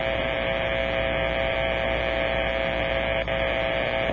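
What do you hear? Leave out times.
Powerline noise received on a Kenwood amateur-radio transceiver in AM mode near 50 MHz: a steady harsh buzz with a hum of steady tones from the radio's speaker, the interference of a faulty power-line component.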